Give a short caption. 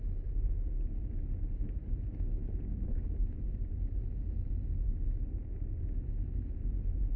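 Steady loud low rumble inside a car cabin while driving in heavy rain on a waterlogged road: engine and tyre noise mixed with rain and water on the car's body.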